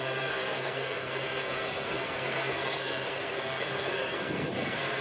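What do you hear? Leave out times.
A freight train of coal cars rolling past: steady wheel-on-rail rolling noise with a clickety-clack.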